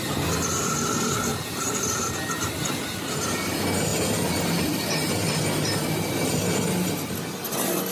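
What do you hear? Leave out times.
Manual lathe turning a large cast spoked gear blank, the cutting tool scraping and rasping unevenly against the rim.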